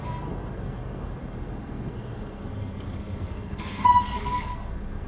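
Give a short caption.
City road traffic from a moving car: a steady low rumble.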